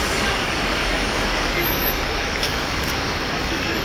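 Steady city street traffic noise: a constant low rumble and hiss of passing road vehicles.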